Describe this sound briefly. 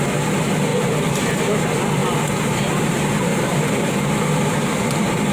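Busy street-stall ambience: indistinct background chatter over a constant low mechanical hum, with a few faint clicks.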